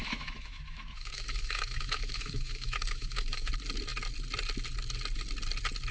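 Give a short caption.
Rushing, gurgling water noise around a camera moving underwater during a night hunt for blue crabs, over a steady low rumble.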